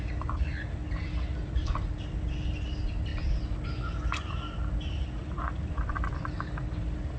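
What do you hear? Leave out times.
Small birds chirping on and off in the background, over a steady low hum and rumble, with a few faint sharp clicks.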